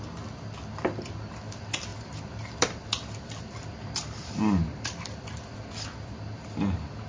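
Close-miked eating of chicken wings: wet lip-smacking and chewing clicks scattered throughout, with a couple of brief low grunts that fall in pitch around the middle.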